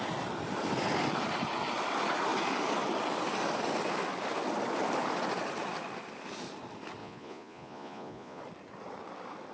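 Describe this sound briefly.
Wind rushing over the microphone and skis hissing and scraping across packed snow as the skier slides downhill.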